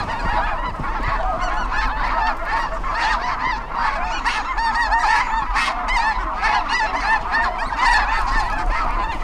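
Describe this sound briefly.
A large flock of snow geese calling overhead: a dense, unbroken clamour of many overlapping honks.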